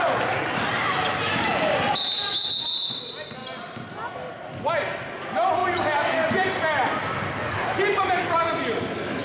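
A referee's whistle sounds one steady, shrill blast about two seconds in, stopping play for a foul; the players then line up for free throws. Before and after it come voices calling out across a reverberant gym, along with the sound of a basketball bouncing.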